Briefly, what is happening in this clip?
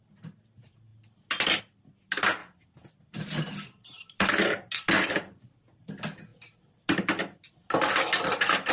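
Glassware and dishes clinking and clattering as they are lifted out of a dishwasher rack and set down on a stone countertop. The knocks come irregularly.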